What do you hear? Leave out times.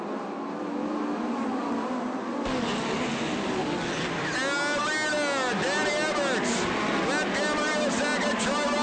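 Pack of midget race cars running on a dirt oval. Several engines rise and fall in pitch as the cars rev through the turns and pass by.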